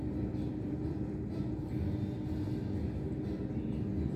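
Steady low rumble of a running engine with a constant hum.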